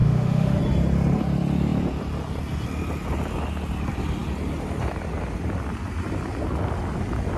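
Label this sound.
motorcycle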